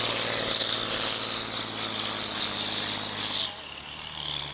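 Loud, steady engine of a competition pulling tractor running at constant high revs, with a strong hiss. It cuts off abruptly about three and a half seconds in, leaving a fading lower engine note and a high whine that slides down.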